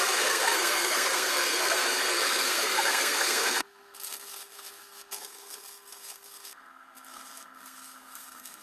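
Gas torch flame hissing steadily as it heats a steel tube, stopping abruptly a little under four seconds in. After that comes a much quieter stretch of irregular crackle and clicks from arc welding, with a faint steady hum.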